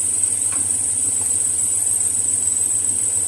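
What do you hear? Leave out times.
Bhatura deep-frying in hot oil in a kadhai: a steady, high sizzle. A few sharp clicks of a metal slotted spoon touching the pan are scattered through it.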